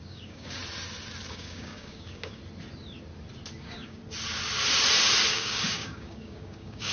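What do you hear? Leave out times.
Hot forged knife blade of plough-disc steel quenched in a trough of water, hissing in bursts as it is dipped.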